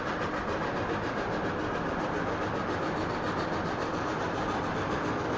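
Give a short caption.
Reading & Northern 2102, a 4-8-4 steam locomotive, working hard up a grade with a heavy freight train: a rapid, steady chuffing of exhaust beats.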